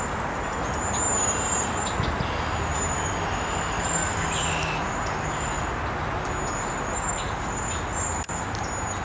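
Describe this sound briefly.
Cedar waxwings giving their thin, high-pitched trilled calls over and over.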